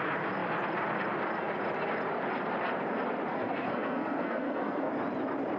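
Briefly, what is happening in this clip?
Jet roar from the Red Arrows' BAE Hawk T1 jets, each with a single Rolls-Royce Adour turbofan, loud and steady throughout.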